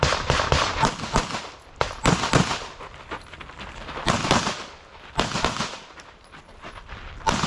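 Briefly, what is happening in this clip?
Semi-automatic pistol fired in competition: shots come in quick pairs and short strings, with brief pauses between groups as the shooter moves between positions.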